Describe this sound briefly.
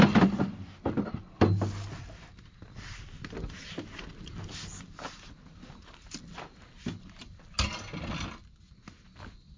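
A Flash Furniture one-piece plastic-top folding table with metal legs being handled and set up: irregular knocks, thunks and scrapes of the table, with footsteps.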